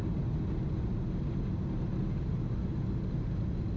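Cabin noise of a Boeing 777-300ER climbing out just after takeoff, heard from a window seat by the wing: a loud, steady low rumble of its GE90-115B engines at climb thrust mixed with airflow, with a faint steady whine above it.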